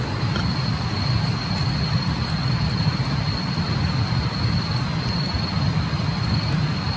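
Night insects singing in the background, a steady high-pitched trill that goes on without a break, over a faint low rumble of outdoor ambience.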